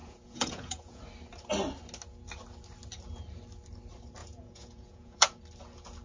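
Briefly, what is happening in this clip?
A few faint, scattered clicks and light knocks of small chainsaw parts and hand tools being handled during a teardown.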